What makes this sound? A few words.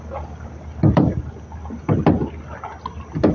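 boat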